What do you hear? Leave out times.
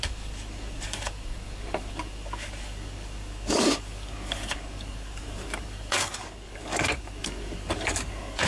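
Clicks and small knocks as parts of a Makita rotary hammer are handled.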